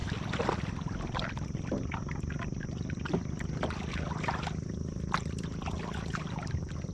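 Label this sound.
water splashing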